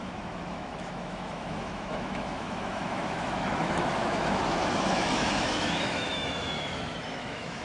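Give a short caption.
Road traffic passing. Two vehicles go by, each swelling and fading.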